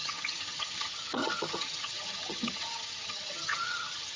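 Chopped onions sizzling steadily in hot oil with whole spices, frying for a tempering, with a few sharp knocks, the loudest about a second in.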